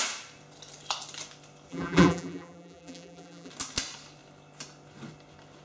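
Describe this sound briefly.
Clear adhesive tape being pulled off its roll and wrapped around a plastic electric kettle.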